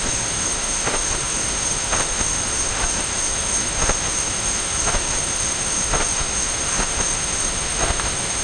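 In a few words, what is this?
cricket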